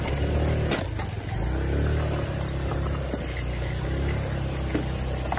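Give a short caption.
A SYM Woo 115 scooter's small single-cylinder engine running at low speed as it is ridden over a rough, overgrown trail, its pitch rising and falling. A few sharp knocks are heard.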